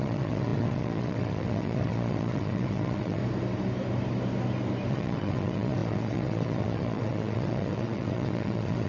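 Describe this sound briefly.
A steady low mechanical drone from a running engine, even and unchanging throughout.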